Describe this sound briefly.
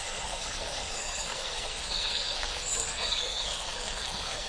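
Steady rushing outdoor background noise, with short, high bird calls scattered through it, now and then, a few at a time.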